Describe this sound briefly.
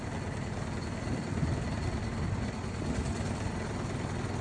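1903 Cadillac's single-cylinder engine running at idle while the car stands still, with city traffic around it.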